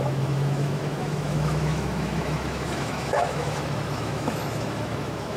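A steady low motor hum, with one short knock about three seconds in.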